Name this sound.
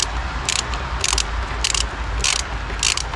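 ratchet wrench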